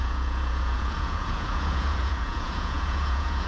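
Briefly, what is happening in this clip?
Go-kart engine running steadily at racing speed on a track, heard from an onboard camera on the kart, with a strong deep rumble beneath it.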